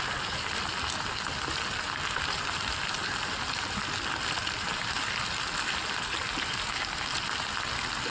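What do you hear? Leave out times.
A spicy stir-fry of razor clams and vegetables sizzling in a stainless steel pot still over the flame: a steady hiss with scattered small pops and crackles.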